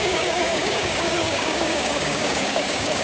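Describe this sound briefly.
Running water, like a small stream, with a steady rushing hiss and a wavering whine over it.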